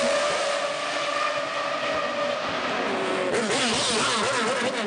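Súper TC2000 Chevrolet Cruze race car engine at high revs, passing close by. Near the end the revs rise and fall several times in quick succession.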